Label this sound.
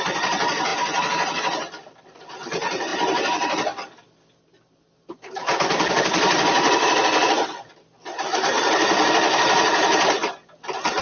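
sewing machine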